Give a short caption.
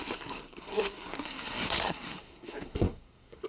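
Plastic courier mailer being crinkled and torn open.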